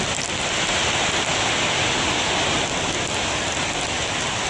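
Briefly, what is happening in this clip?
Heavy storm surf breaking and washing over a rocky shore: a steady rush of churning water, with deep thuds as big waves break a few times.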